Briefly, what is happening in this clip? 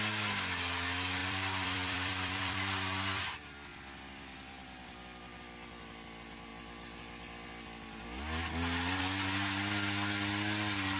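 Cordless drill driving a spiral ice auger as it bores through lake ice. The motor runs in three loud spells with quieter running between.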